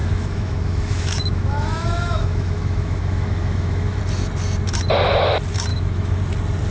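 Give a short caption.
Steady low machinery hum aboard a bulk carrier at anchor.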